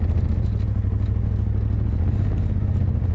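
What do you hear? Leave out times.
Polaris RZR Turbo S side-by-side's turbocharged twin-cylinder engine running steadily as it crawls along a rough dirt trail, a continuous low drone with a few faint rattles.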